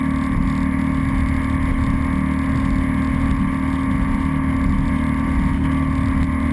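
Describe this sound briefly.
Glastron Carlson CVX 20 jet boat running at speed, engine and water jet heard from on board with rushing spray.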